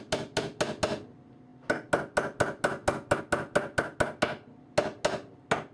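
Small hammer tapping little nails into the edge of a glued wooden box panel: quick light taps about four a second, a short pause a second in, then a longer run of taps and a few slower ones near the end.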